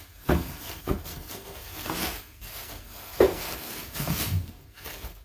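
Rustling and handling noise as small objects are rummaged through and picked up, with a few light knocks.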